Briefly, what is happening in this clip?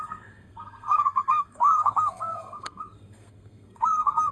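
Zebra dove (perkutut) singing.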